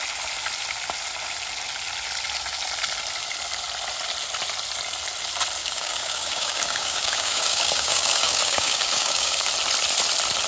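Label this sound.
frying fish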